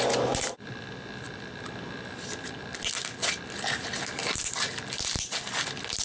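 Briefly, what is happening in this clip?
Reactivated clear slime being kneaded and stretched by hand, giving irregular sticky clicks and pops.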